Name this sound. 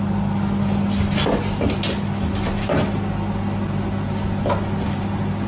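hum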